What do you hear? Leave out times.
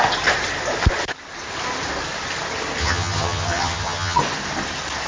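Rain falling on standing floodwater, a steady patter with scattered drips.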